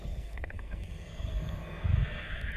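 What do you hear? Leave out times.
Water rushing and splashing around a camera at the waterline as a snorkeler is towed on a line alongside a moving boat's hull, the camera dipping in and out of the water. A deep, steady rumble runs underneath, broken by a few hard knocks.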